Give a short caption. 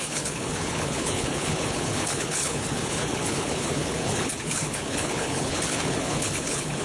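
Matchbox-filling machine running: a steady mechanical clatter with irregular sharp clicks as its metal pushers work matchsticks into the boxes.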